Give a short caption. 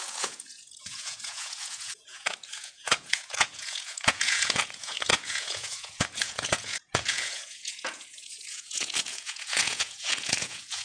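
Soft, water-soaked cornstarch coated in blue iron oxide being crushed and squeezed by hand: a dense run of wet crackling and crumbling with short pauses.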